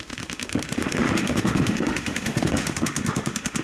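Paintball markers firing rapid streams of shots, a fast, even rattle of pops that grows louder about a second in.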